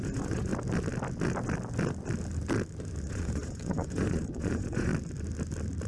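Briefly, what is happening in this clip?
Heavy wind rumble on the microphone of a rider on a T112 electric scooter, with frequent sharp knocks and rattles from riding over the path.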